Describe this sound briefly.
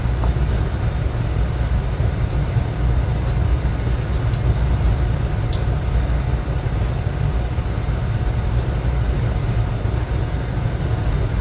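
Steady low rumble of room background noise, with a few faint clicks and rustles from clothing being taken off and put on a dress form.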